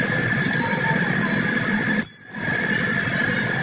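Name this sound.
machine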